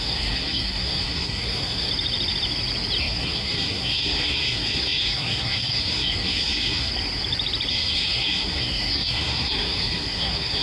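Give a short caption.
Savanna ambience: a steady, high-pitched insect drone with many birds chirping and calling over it.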